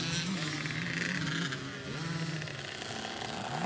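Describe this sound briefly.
Small dirt bike engines revving on a motocross track, the pitch climbing and dropping in short repeated revs.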